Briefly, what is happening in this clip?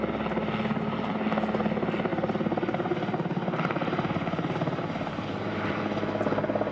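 Eurocopter AS332 Super Puma helicopter in flight, its rotor and twin turbine engines running steadily and loudly.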